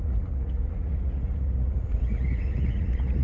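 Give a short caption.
Steady low rumble of the fishing boat's engine running and wind on the microphone, with a faint steady hum.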